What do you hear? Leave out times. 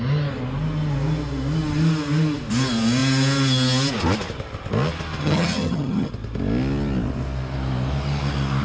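Enduro dirt bike engines revving hard and falling away again and again as the bikes climb a steep dirt slope. The pitch rises and drops in quick sweeps.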